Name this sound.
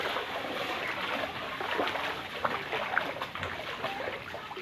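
wading water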